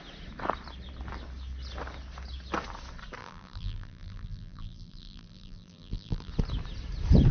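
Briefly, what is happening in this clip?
Footsteps crunching on a gravel path, irregular steps.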